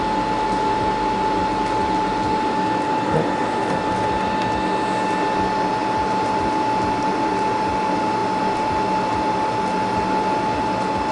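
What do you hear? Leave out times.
A steady machine hum with a thin, constant whine, running evenly without change.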